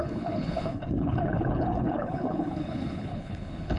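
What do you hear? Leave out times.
Scuba diver's regulator breathing heard underwater.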